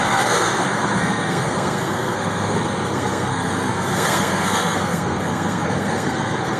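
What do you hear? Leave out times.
Steady road noise from inside a moving car: tyres and engine at cruising speed, with three brief louder swells along the way.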